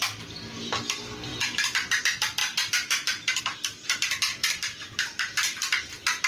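An egg being beaten by hand with a metal spoon in a small ceramic plate: fast, rhythmic clicking of metal on china, several strokes a second.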